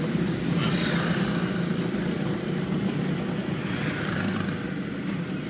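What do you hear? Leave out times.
Vehicle engine running at low speed with tyre and cab rumble, heard from inside the cab as it drives slowly over a dirt track.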